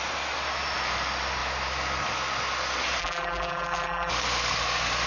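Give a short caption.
Heavy diesel logging machinery running steadily, with a constant low hum under a strong steady hiss.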